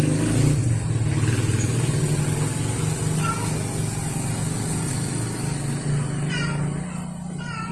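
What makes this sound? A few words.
engine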